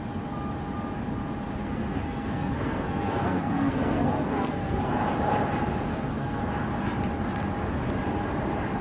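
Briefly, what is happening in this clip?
Jet airliner engines at an airport.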